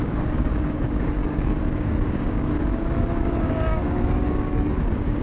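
Motorcycle engine running with a steady note while cruising at about 155 km/h, under heavy wind rumble on the microphone.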